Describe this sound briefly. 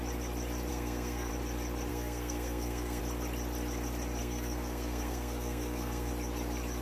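Steady low hum under a high, rapid, evenly pulsing chirp that goes on without a break.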